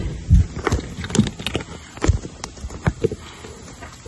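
A string of irregular clicks and knocks, about two a second, the first one the loudest: handling and shuffling noise as a hand-held camera is moved along at floor level under a motorcycle.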